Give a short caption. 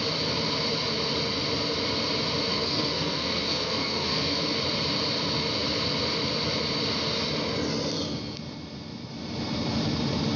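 Yak-42's three rear-mounted Lotarev D-36 turbofans heard from inside the cabin during the climb after takeoff: a steady loud rush with a high turbine whine.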